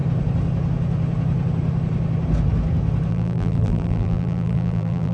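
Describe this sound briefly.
Semi truck travelling down the road: a steady, loud low engine and road drone.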